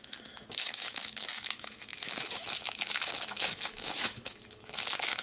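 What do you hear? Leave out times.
Foil trading-card pack wrapper crinkling as it is handled, opened and the cards pulled out. A few light clicks come first.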